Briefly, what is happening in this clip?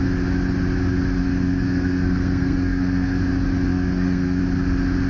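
Light propeller aircraft's engine and propeller droning steadily in level cruise flight, with a constant rush of airflow. The pitch holds steady throughout.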